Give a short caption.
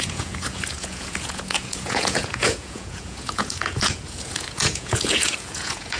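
Glossy slime squeezed, pressed and stretched by hand, making sticky squelching sounds with many irregular sharp pops and clicks.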